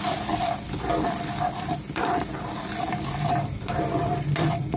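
Metal spoon stirring milk and sugar in a non-stick frying pan, scraping round the bottom of the pan, with three sharp clinks of the spoon against the pan.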